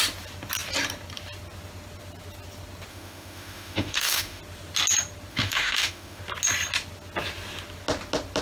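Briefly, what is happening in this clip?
Loose plastic LEGO bricks clicking and clattering as they are sorted through by hand on a tabletop. The clicks come irregularly.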